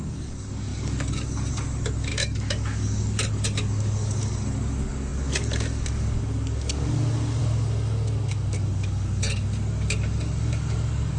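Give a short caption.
Light metallic clicks and clinks of pliers working a governor spring and its linkage wire on a small engine's carburetor linkage.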